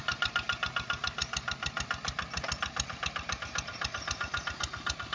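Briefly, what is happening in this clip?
The single-cylinder diesel engine of a two-wheel hand tractor chugging steadily in a fast, even rhythm. It is under load as its cage wheels and plow work through a high mud ridge in a wet paddy field.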